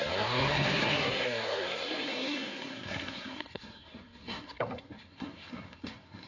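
Stihl MS 382 two-stroke chainsaw ripping lengthwise through a timber, its engine speed rising and falling under load; about a second in it cuts out and winds down. Then soft, regular footsteps.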